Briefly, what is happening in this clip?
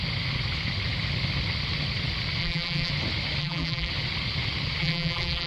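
Steady outdoor background noise: a constant low rumble under an unbroken high-pitched hiss.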